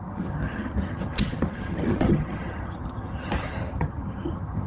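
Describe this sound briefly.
Heavy shears cutting through the rim of a rigid white plastic bucket: an irregular string of sharp snaps and cracks as the plastic gives, with softer scraping and handling sounds in between.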